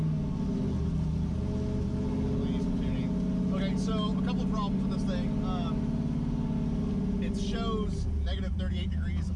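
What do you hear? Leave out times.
Cammed 5.3 L V8 (BTR Stage 4 truck cam, headers) of an LS-swapped pickup running under way, heard from inside the cab, its pitch changing several times as it drives and shifts through the 4L80E's gears.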